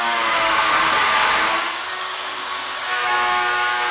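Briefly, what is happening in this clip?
Router on a CNC-driven Legacy Ornamental Mill, cutting beads and coves in a square wooden leg blank with a profile bit.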